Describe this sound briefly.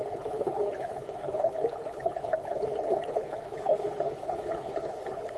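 Flowing stream water heard underwater through a submerged camera: a steady, dull rush with frequent small pops and crackles.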